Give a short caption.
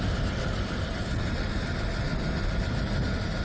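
Motorcycle engine running at a steady cruise, its faint even hum under a dense low rumble of wind and road noise.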